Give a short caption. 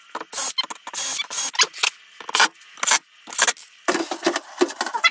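DeWalt cordless drill-driver driving screws through a metal bracket into a kitchen door panel. It sounds as a run of short bursts, with sharp clicks and rattles of screws and metal.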